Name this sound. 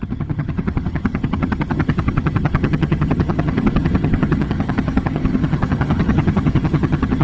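machine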